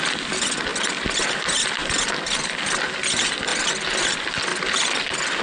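Bicycle freewheel hub ticking as the bike coasts, over the crunch of tyres rolling on a gravel logging road, with scattered sharp clicks throughout.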